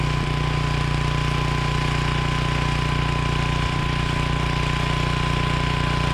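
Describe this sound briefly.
Troy-Bilt Horse rear-tine tiller's engine running steadily.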